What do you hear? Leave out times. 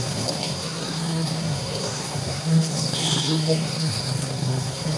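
Forest insects trilling.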